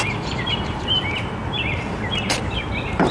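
Songbirds chirping over and over in short, quick notes that slide up and down. A few sharp clicks or taps sound over them, the loudest a little before the end.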